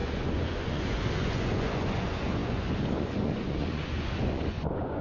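Breaking surf and churning whitewater with strong wind buffeting the microphone, a loud, steady rush. About five seconds in the high hiss drops out suddenly and the sound turns duller.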